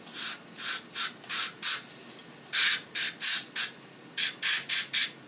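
Dental three-way air-water syringe hissing in about fifteen short spray bursts, in three quick groups, rinsing the acid etch off the tooth enamel.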